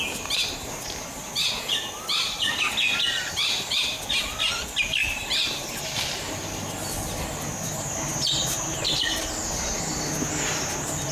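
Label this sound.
bird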